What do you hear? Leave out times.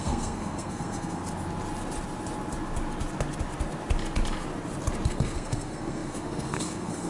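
Hands pressing and patting filled yeast-dough pies flat on a floured countertop.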